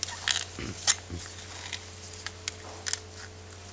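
A putty knife scraping and scooping soft linseed oil putty out of a plastic tub: a few short, sticky scrapes and clicks over a steady low hum.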